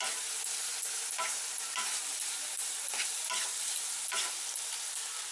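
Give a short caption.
Onion, tomato and spice masala sizzling in oil in a kadai while a wooden spatula stirs it.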